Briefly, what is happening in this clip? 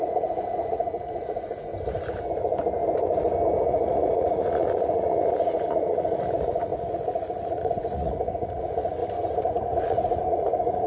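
Radio-controlled model truck's electric motor and gearbox whirring steadily as it drives across grass, a constant mid-pitched whir.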